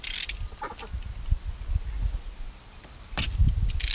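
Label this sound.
hammer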